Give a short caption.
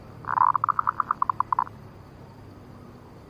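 Zebra dove (perkutut) lure call.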